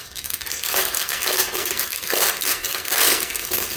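Small plastic bags of diamond painting drills crinkling irregularly as they are picked up and handled.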